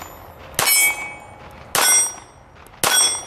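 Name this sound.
pistol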